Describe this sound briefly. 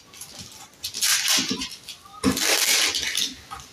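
Baking paper rustling and crinkling under hands as dough strips are laid on a lined baking tray.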